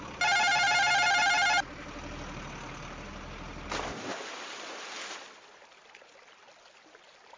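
A truck engine sound runs steadily, broken about half a second in by a loud, warbling ringing tone that starts and stops abruptly and lasts over a second. About three and a half seconds in, a splash as the toy dump truck hits the river, then the engine sound cuts out and only faint water noise is left.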